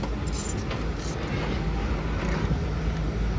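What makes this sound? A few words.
excavator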